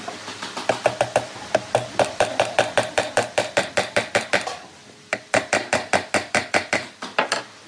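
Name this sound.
hammer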